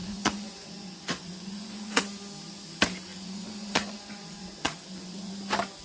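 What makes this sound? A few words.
knocking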